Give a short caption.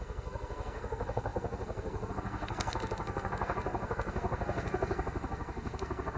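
Chinook tandem-rotor helicopter flying past, its two rotors beating in a rapid, steady chop.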